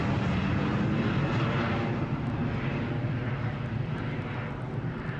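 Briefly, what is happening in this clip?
Embraer Praetor 600 business jet's twin turbofan engines at takeoff power: a thin high whine is heard first.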